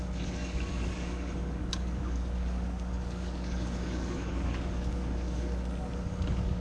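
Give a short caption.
Steady hum of a fishing boat's engine running.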